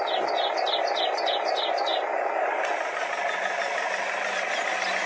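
RC dump truck's engine sound running steadily at idle, a simulated diesel drone with almost no deep bass. A quick run of short high chirps sounds over it for the first two seconds or so, then stops.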